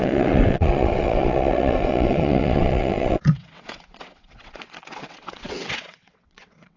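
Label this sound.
dog drinking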